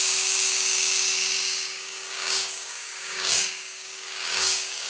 Electric Toothbrush Flyby
Flybys of an electric toothbrush.
electric, flyby, fly-by